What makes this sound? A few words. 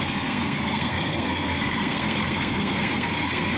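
combine harvester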